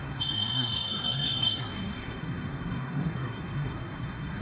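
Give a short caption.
Street traffic: a steady low hum of passing vehicles on a city road.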